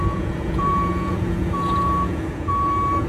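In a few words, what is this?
backup alarm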